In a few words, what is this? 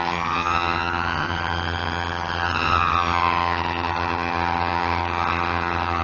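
police siren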